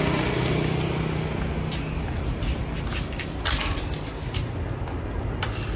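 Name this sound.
vehicle engine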